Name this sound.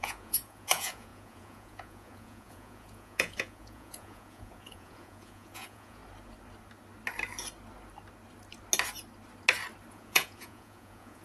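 cutlery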